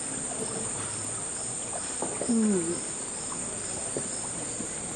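Rainforest insects droning steadily at a high pitch, with faint regular pulsing. A short low call falls in pitch about two and a half seconds in.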